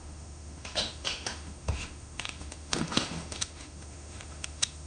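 Hard plastic marble-run pieces clicking and tapping together as they are handled and fitted into a 3D-printed tile: a scatter of light, irregular clicks.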